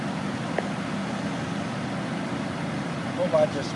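Steady low outdoor rumble with no clear source, with a short faint bit of a voice near the end.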